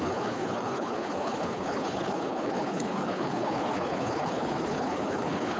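Steady road and engine noise from inside the cabin of a moving car, with one short click about a second in.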